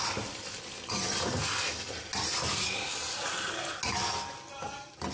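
Metal spatula stirring chicken in thick red chili gravy in a wok, sizzling, with a sharp clack against the pan about every second.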